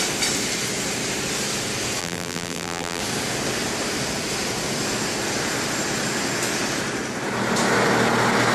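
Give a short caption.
Mast-mounted automatic wall-plastering machine running.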